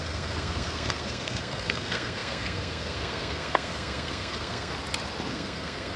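Steady background noise with a low hum, and a few faint clicks and ticks from the cactus being handled as its dried leaves are pulled away.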